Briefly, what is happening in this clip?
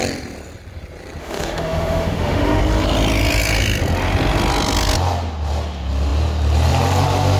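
Quad-bike (ATV) engines running and revving, the pitch rising and falling as the throttle opens and closes, with abrupt changes in sound where separate riding clips are cut together.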